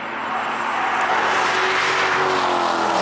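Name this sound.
car engine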